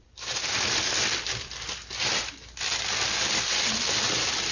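Clear plastic bag crinkling as it is pulled off a portable speaker by hand. It starts about half a second in and comes in several swells.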